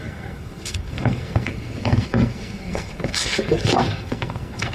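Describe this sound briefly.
Paper and card rustling and sliding as a punched page is handled and fitted onto a ring-bound journal's metal rings, with scattered light taps and clicks.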